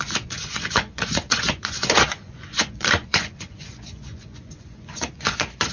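A tarot deck being shuffled by hand: quick irregular snaps and flicks of cards. They come thick for the first two seconds, thin out to a few scattered flicks, and pick up in a short flurry near the end.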